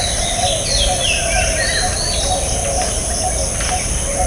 Soundscapes > Nature
2025-04-28 Birbhum Birdsong EarlyMorning SB
Recorded at dawn around 5 a.m., in the peak April heat of 2025, from a densely forested private farm in a village in Birbhum, West Bengal.
Bengal, Langur, Birdsong